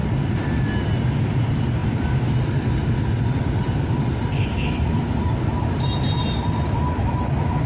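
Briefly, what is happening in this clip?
Steady low rumble of city street traffic. Over it a single steady high siren-like tone holds.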